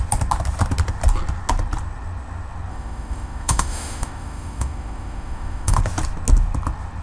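Keystrokes on a computer keyboard: irregular taps, some in quick little runs, over a steady low hum.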